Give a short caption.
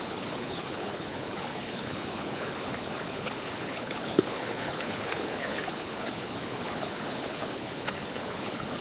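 Crickets chirring at night in a steady, unbroken high-pitched drone, faint overall. A few brief faint clicks come now and then.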